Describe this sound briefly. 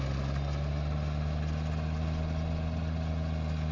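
John Deere 1025R compact tractor's three-cylinder diesel running steadily under load as it drives a PTO rear rotary tiller through sod.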